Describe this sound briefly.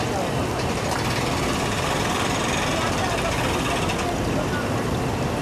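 Boat outboard engine running slowly at idle, a steady low hum, as a rigid inflatable boat moves at low speed; voices talk faintly over it.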